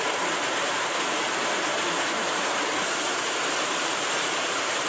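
Heavy rain pouring down steadily, a dense even hiss of rain on a road and palm foliage, dipping slightly about three seconds in.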